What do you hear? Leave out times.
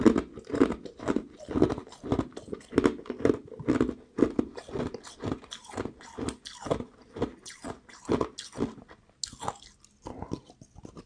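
Close-miked crunching of hard ice being bitten off a frozen cluster and chewed.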